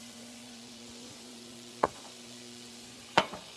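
Two sharp knocks, about two and three and a half seconds in, with a smaller one near the end, from the phone camera being handled against the stovetop. Under them is a faint steady sizzle of butter melting in a frying pan, with a low hum.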